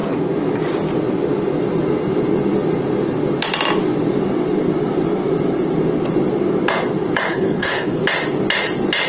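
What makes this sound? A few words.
hammer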